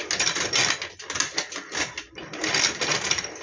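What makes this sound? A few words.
workbench device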